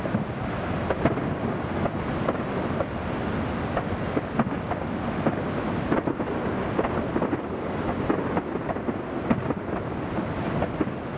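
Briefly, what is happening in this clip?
Fireworks grand finale: a continuous barrage of deep booms and crackling.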